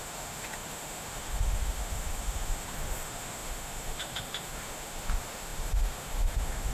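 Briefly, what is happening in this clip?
Insects in swamp vegetation making a steady high hiss.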